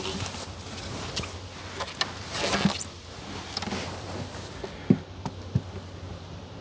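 Wooden beehive parts being handled: a rustle about two and a half seconds in, then a few short, sharp knocks of wood on wood as a hive cover is set on the top box.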